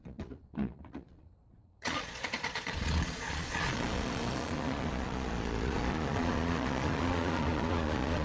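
Carbureted Toyota 22R four-cylinder engine cranked by the starter about two seconds in, catching within a second and settling into a steady idle. It starts and keeps running now that the worn distributor cap and rotor contacts have been cleaned, having failed to idle because of too little spark.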